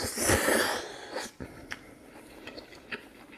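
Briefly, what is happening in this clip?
Close-miked eating of instant noodles.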